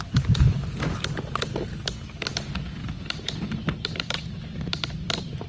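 Plastic toy excavators and trucks being handled in sand: light, irregular clicks and clacks of plastic, several a second.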